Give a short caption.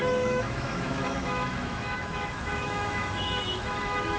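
City street traffic with car horns honking.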